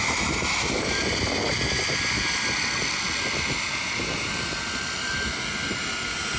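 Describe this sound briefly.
Kingtech K-30TP model turboprop running on the ground in an RC plane, a steady turbine whine mixed with propeller noise.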